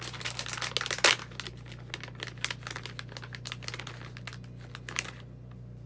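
Plastic bait bag of Z-Man Jerk Shad soft plastic lures crinkling and crackling as it is opened and the lures are pulled out. The loudest crackle comes just past half a second in, and the crinkling stops about five seconds in.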